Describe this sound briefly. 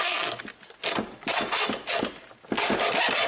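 Hacksaw cutting through a steel oil-filter canister held in a bench vise, the thin metal can ringing under the blade.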